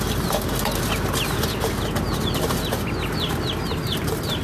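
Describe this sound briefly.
A flock of ducklings peeping nonstop: many short, high calls overlapping. Now and then a brief splash or knock comes from the shallow metal basin of water they are paddling in.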